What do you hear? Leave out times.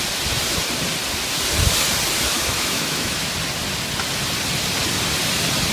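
Heavy rain pouring steadily in a windy thunderstorm.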